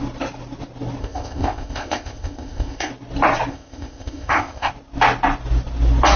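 Paper game cards being sorted by hand: an irregular run of short slides, flicks and taps as cards are pulled from a held hand and laid on a table, the loudest one near the end.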